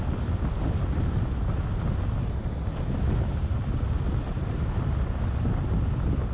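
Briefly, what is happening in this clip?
Wind rumbling over the microphone of a camera on a moving car, with steady road noise from the drive.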